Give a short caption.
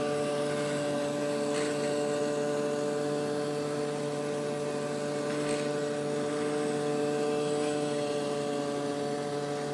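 Rubber-cutting machine for die-making running with a steady, even hum made of several tones, with a few faint ticks.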